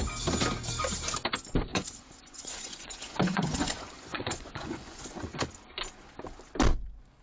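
Irregular clicks and knocks heard from inside a car standing still in the rain, the loudest a heavy thump about seven seconds in, after which the sound drops away.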